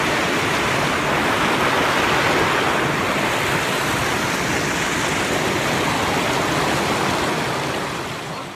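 Rushing mountain creek: a steady noise of white water tumbling over boulders, fading out near the end.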